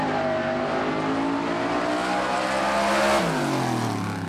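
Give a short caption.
Engine of a firefighters' drill-team racing rig, an open-wheeled race car carrying a ladder crew, accelerating hard down the course.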